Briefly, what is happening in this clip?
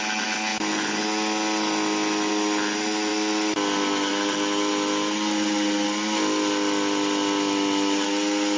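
Electric jigsaw cutting a curve in a wooden board, its motor running steadily.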